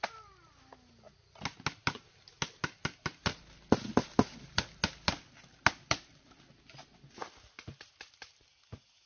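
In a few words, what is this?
chopping tool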